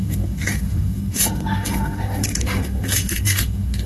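Plastic shell halves of a Honda Brio remote key fob clicking as they are pressed and snapped back together, several small sharp clicks over a low steady hum.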